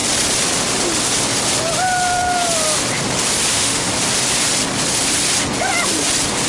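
Wind buffeting the microphone and water rushing past the hull of a moving boat, a steady loud rush. A held, slightly falling tone sounds about two seconds in, and short rising-and-falling tones come near the end.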